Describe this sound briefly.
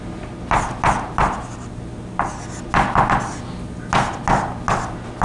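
Writing on a lecture board: bursts of irregular sharp taps and short scrapes as strokes are put down.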